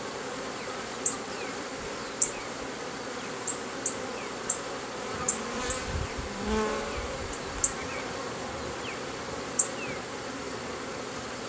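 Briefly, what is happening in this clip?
Swarming honeybees buzzing steadily as they fly around and into a wooden swarm trap's entrance.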